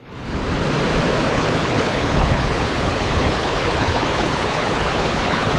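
Creek water rushing steadily over rocks, a constant even roar that fades in about a second in.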